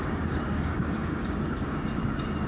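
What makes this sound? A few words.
train horn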